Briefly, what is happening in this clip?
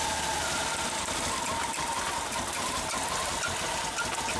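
AMC 258 straight-six engine in a 4x4 AMC Eagle idling steadily and running horribly, with a steady high whine over the engine noise.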